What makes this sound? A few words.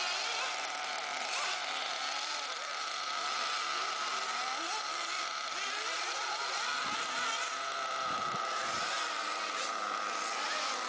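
RC car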